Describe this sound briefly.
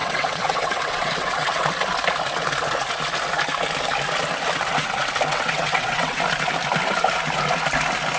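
A thin stream of water falling from a rock ledge into a shallow pool, splashing steadily.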